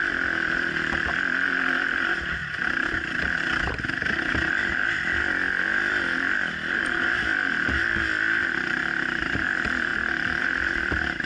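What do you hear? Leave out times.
Off-road dirt bike engine running under throttle as it climbs a rocky trail, heard from on board.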